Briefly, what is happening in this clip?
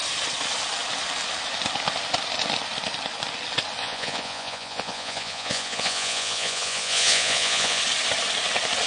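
Pieces of gania (snake fish) frying in hot mustard oil in a kadai.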